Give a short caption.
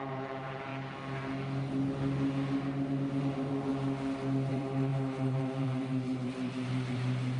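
Cessna 310's twin six-cylinder piston engines and propellers running up for takeoff.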